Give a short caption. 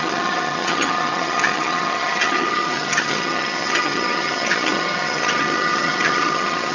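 Norton surface grinder running, its grinding wheel grinding an O1 tool-steel blade under flood coolant.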